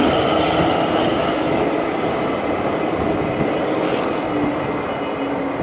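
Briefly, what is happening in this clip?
Steady engine and road noise from riding along a busy road in traffic.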